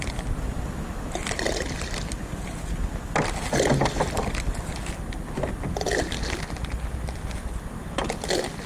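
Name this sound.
water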